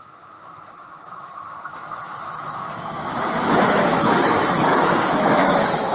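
Passenger train approaching and passing close by on the rails. Its running noise grows over the first three seconds and is loudest for about two seconds as the cars go past, then eases slightly.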